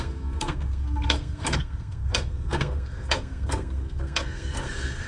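Lifting jack being worked to raise a clutch pressure plate assembly into place: sharp, uneven mechanical clicks about two a second over a steady low hum.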